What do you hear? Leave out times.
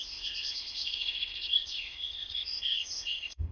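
Small songbirds singing: a busy mix of short chirps, whistled notes and a fast trill.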